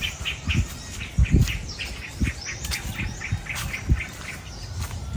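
A bird calling in a quick series of short chirps, about four a second, which fades out a little past halfway. Low dull thumps sound here and there underneath.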